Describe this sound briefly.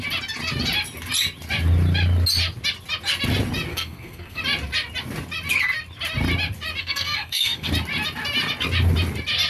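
Zebra finches bathing in a shallow water dish: repeated splashing and wing fluttering in the water, with frequent short chirping calls from the flock.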